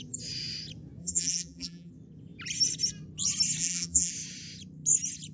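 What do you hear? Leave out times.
Blue-crowned hanging parrot (serindit) calling repeatedly: short, very high, shrill chirps in quick runs separated by brief pauses.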